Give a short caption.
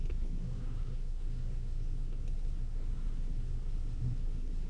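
Steady low hum of a 2013 Ford Focus idling, heard from inside the cabin.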